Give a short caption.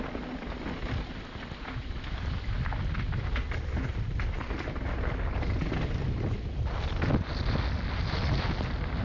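Wind buffeting the microphone of a helmet camera on a mountain bike riding downhill, with tyre rumble on the dirt trail and scattered knocks and rattles as the bike takes bumps.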